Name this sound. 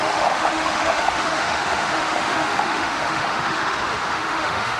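engine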